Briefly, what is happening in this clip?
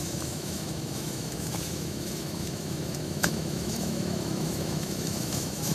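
Water buffalo grazing: faint rustling and tearing of leafy plants as it feeds.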